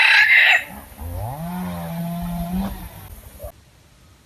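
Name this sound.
rooster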